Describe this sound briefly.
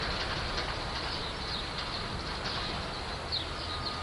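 Freight train of boxcars rolling past, a steady noise of steel wheels running on the rails.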